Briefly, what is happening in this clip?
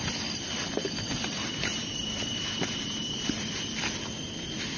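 Footsteps walking along a forest trail.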